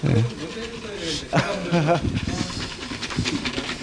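Low voices with a short breath close to a handheld microphone about a second in.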